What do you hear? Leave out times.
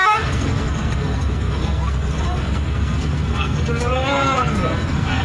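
Bus engine running steadily, heard from inside the cab.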